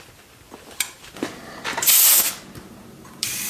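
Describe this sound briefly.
Clicks and rubbing as a tyre is worked onto a bicycle rim.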